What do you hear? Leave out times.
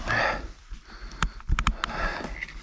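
Mountain bike rolling over a forest floor of dry fallen leaves: the tyres crunch and rustle through the leaves, with repeated sharp knocks and rattles from the bike over bumps, over a low rumble.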